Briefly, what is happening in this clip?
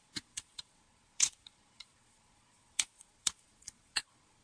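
Scattered small plastic clicks and taps as the connector body of a GM E38 PCM wiring harness is pried at and handled, coming in short clusters of two or three with pauses between.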